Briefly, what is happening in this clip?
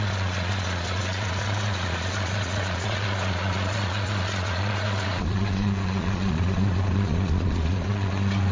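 Electric belt conveyor carrying wood-ear mushroom grow bags, its motor running with a steady low hum. A few knocks come through as the bags are handled.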